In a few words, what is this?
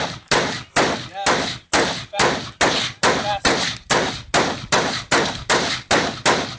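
rifle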